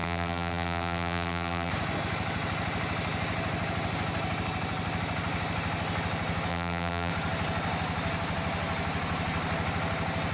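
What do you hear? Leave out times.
Large sawmill band saw running steadily as it cuts a teak log, with the even hum and regular throb of its drive engine.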